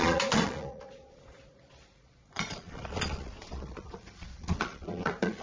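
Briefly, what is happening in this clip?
Screwdrivers and other tools clattering in a metal tool chest drawer.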